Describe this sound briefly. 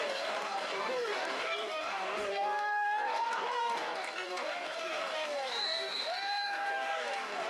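A crowd of spectators calling and shouting over one another, many voices overlapping with no clear words.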